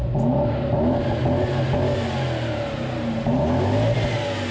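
Jaguar XJ saloon's engine revving, its pitch rising and falling repeatedly over a steady whine.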